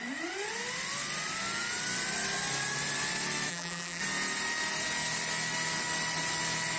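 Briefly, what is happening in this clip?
A 250-volt blender's universal (brushed) motor spinning fast on a 12-volt DC supply: a steady high whine with a hiss of brush noise.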